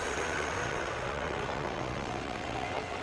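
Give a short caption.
Diesel locomotive engine running as the DL Taiju train, a DE10 diesel-hydraulic locomotive hauling passenger coaches, passes close by, with the steel wheels rolling over the rails. The sound is loudest as the coaches go by mid-way.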